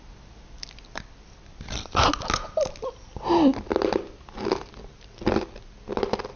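Crisp chocolate-chip cookies being snapped and broken apart by hand, a series of sharp crunches and crackles, the loudest about two seconds in, then more roughly once a second.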